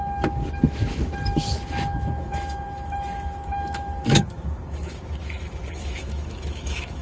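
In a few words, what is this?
car warning buzzer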